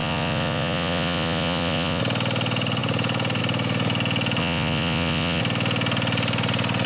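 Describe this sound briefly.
Kubota single-cylinder diesel engine of a two-wheel hand tractor running steadily under load as its rotary tiller churns a flooded rice paddy.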